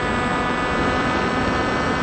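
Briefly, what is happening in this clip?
Electric motor and propeller of a small FPV flying wing whining steadily, with wind rushing past the onboard microphone.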